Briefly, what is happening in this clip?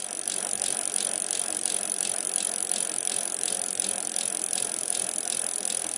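Hands handling a 3D-printed plastic rekeying kit and the metal Altoids tin it packs into: scattered clicks, taps and scrapes as the plastic trays are lifted out and set down.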